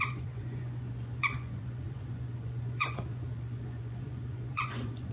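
Small long-haired terrier giving short, high-pitched squeaky yips: three quick ones at the start, then single ones every second and a half or so.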